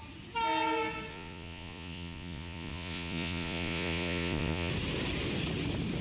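WDG-3A ALCO diesel locomotive sounds a short horn blast about half a second in. It then passes close by, its 16-cylinder ALCO 251 engine running and its wheels rolling on the rails, the noise growing louder from about two and a half seconds in and staying loud.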